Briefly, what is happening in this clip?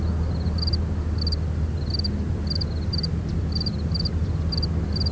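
Outdoor ambience.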